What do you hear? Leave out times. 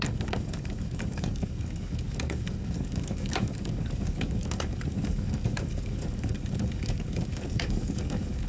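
Wood logs burning in a fireplace grate.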